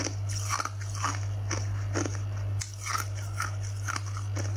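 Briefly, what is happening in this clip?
Hard ice being bitten and chewed, a dense run of irregular crunches over a steady low hum.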